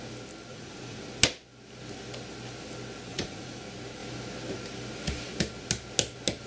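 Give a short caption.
Clay being slammed and struck on a wooden work table while making slabs.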